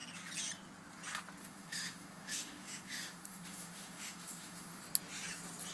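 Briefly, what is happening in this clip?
Ringneck parakeets giving short, soft squeaks and chirps at irregular intervals, over a steady low hum.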